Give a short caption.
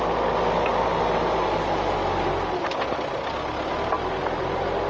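Hidromek HMK 102B backhoe loader's diesel engine running under load while it drives and pushes soil with its front bucket. The engine note and loudness shift up and down several times.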